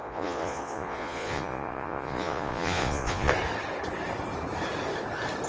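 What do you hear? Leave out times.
Steady outdoor background noise.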